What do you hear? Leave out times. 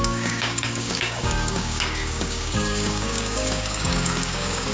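Onions, whole spices and ginger-garlic paste sizzling and bubbling in oil with a little added water in a non-stick pot.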